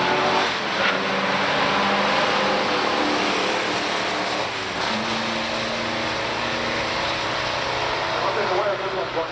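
Two V8 muscle cars, a 1972 Ford Gran Torino Sport with a four-speed manual and a 1962 Chevrolet Corvette, accelerating hard side by side down a drag strip from the start line, their engines running at full throttle through the gears as they pull away.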